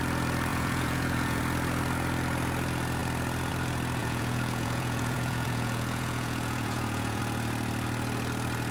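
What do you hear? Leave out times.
Massey Ferguson 241 tractor's three-cylinder diesel engine running steadily under the load of a rotavator, holding its revs without dropping.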